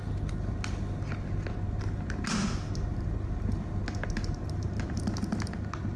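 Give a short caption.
Black plastic butt stock being slid onto the mounting bar on a paintball air tank and handled: scattered light clicks and taps of plastic on plastic and metal.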